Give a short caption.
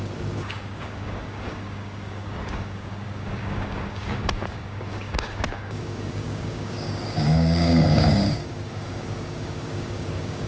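A man snoring in his sleep.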